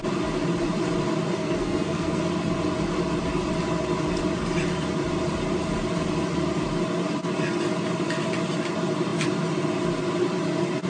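Steady mechanical hum with several fixed tones, like a small motor running, with a few light clicks of a spatula against a nonstick pan.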